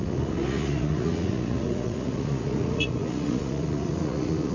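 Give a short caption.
Many sportbike engines passing in a continuous stream, overlapping, their pitch rising and falling as each bike goes by.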